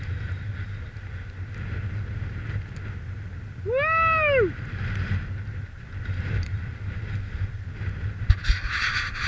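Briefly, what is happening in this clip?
Wind rumbling and buffeting on the microphone of a camera riding a chairlift.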